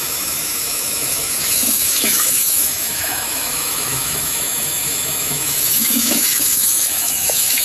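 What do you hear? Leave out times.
Cold tap water running steadily into a sink, splashing onto and through a Dyson vacuum filter held under the stream.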